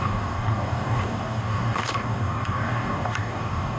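Handheld camera handling noise over a faint steady low hum: a short cluster of sharp clicks about two seconds in, then a few fainter single clicks.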